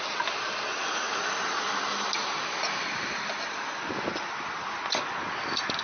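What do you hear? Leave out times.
Metal hand tools, a ratchet and spanner, clicking and clinking against a rotary tiller's gearbox housing while the bolts of its stuck cover are worked.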